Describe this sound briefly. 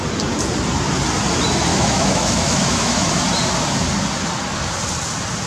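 Steady rumbling outdoor background noise, with a few faint short high chirps.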